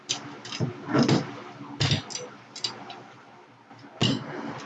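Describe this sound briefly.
Metal rifle parts clicking, knocking and clinking as the Marlin 60's barrel and magazine tube are handled and small parts are set down on a work table.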